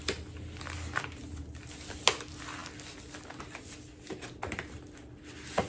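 Plastic shrink wrap being peeled off a sealed vinyl LP: soft crinkling and rustling with scattered sharp ticks, the sharpest about two seconds in.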